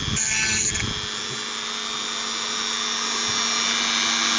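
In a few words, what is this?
rotary tool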